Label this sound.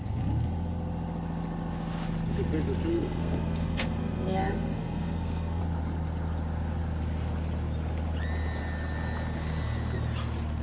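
outboard motor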